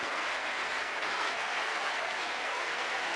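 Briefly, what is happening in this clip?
Steady applause from a large arena crowd, holding at an even level with no swells or breaks.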